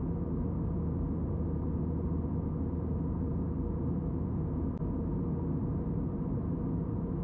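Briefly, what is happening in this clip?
Steady cabin drone inside an Airbus A320-232 airliner in flight: a constant rush of engine and airflow noise with a low, even hum and a few steady tones that does not change.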